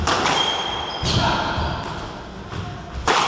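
Squash rally: the ball cracking off rackets and the court walls, several sharp hits that echo around the enclosed court, with short squeaks of players' shoes on the wooden floor between them.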